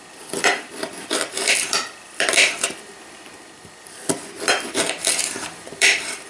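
A kitchen knife scraping and shaving along a slab of spice-coated salted pork fat on a ceramic plate. It comes in short, irregular strokes, with the blade clinking against the plate now and then.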